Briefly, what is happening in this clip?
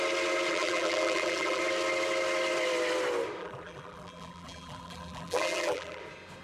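Nickel Plate Road 765, a 2-8-4 Berkshire steam locomotive, sounding its chime steam whistle in several tones.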